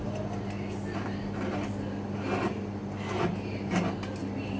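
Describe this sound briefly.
Short clicks and scrapes of hands working the capsule off the neck of an old wine bottle and turning the bottle on a wooden bar top.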